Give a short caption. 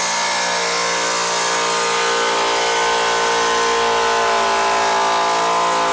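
Supercharged engine of a Holden panel van held at high revs in a smoking burnout, its rear tyres spinning.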